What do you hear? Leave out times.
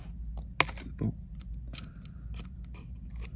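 Small sharp clicks and taps of metal tweezers working the Wi-Fi antenna cable connectors inside an opened MacBook, scattered and irregular.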